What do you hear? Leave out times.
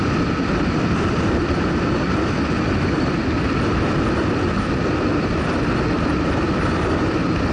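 Motorcycle riding at a steady speed: the engine running evenly under a constant rush of wind and road noise.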